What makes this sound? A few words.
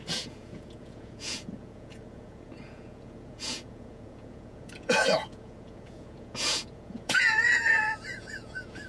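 laughter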